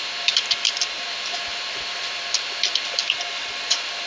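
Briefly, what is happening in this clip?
Computer keyboard keystrokes.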